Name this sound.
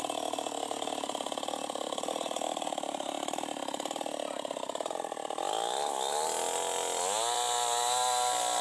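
chainsaw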